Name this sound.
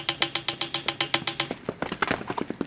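tapping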